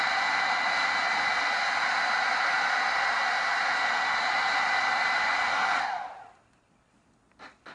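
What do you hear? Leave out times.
An old hairdryer used as a blower on a coal fire, running steadily with a rushing whoosh and a thin high whine.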